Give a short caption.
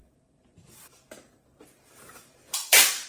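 Packing tape being pulled off the roll in loud, crackling rips and pressed onto a cardboard box, with rustling and knocking of the box between strips.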